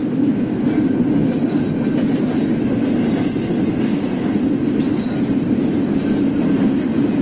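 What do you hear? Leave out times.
Freight cars of a BNSF double-stack intermodal train rolling past: a loud, steady rolling noise of steel wheels on rail, with irregular clicks over rail joints and a faint high wheel squeal now and then.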